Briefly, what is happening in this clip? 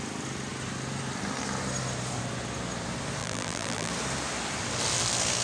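Motorcycle engine running while riding along a road, its pitch rising and falling with the throttle.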